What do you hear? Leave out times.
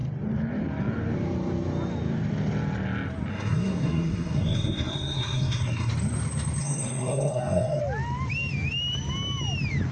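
Trophy truck engines revving hard, the pitch sweeping up and down again and again as the trucks accelerate past, with voices in the background.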